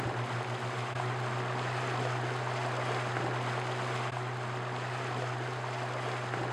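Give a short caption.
Outboard motor of a small open boat running steadily at speed, a constant low drone under the rush of wind and water along the hull.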